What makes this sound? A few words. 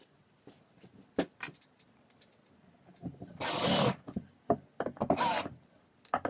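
power drill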